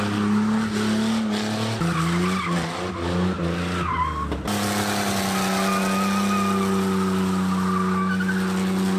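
Ford Mustang's engine revving hard while its tires spin and squeal on wet pavement. The engine pitch shifts a few times, then is held steady and high from about halfway.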